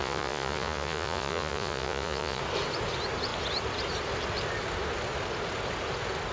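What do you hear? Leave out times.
Steady rushing noise of wind and movement on the microphone of a moving camera.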